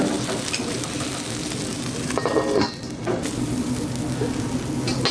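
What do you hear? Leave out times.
Pork belly and cabbage sizzling steadily on a teppanyaki steel griddle.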